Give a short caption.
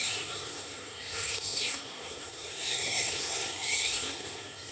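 Tormek T-1's fine-grit diamond wheel grinding a chef's knife edge as the blade is drawn back and forth in the angle guide.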